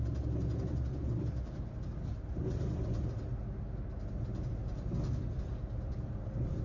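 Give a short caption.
Low-floor city bus driving, heard from inside the cabin.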